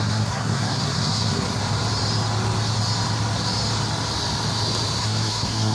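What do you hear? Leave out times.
Outdoor background: a steady low hum under an even hiss.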